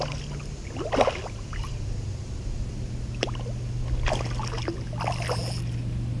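A small largemouth bass splashing at the surface several times as it is reeled in beside the kayak, over a steady low hum.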